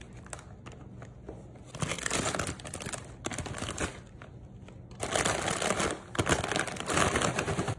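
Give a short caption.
Crinkling of a plastic snack bag being handled and tipped as chips are shaken out into a plastic platter.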